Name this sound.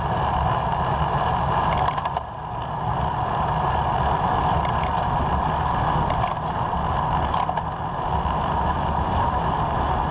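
wind noise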